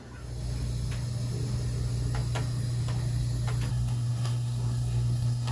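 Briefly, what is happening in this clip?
A sharp click.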